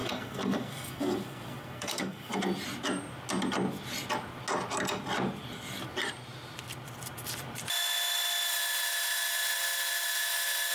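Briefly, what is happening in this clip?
A tap being turned by hand with a wrench into the bore of a steel part held in a metal lathe chuck: irregular clicks, creaks and scrapes as the tap cuts and the wrench is worked and reset.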